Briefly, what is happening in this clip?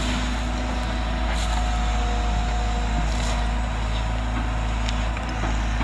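Caterpillar 312C tracked excavator's diesel engine running steadily as it digs a trench.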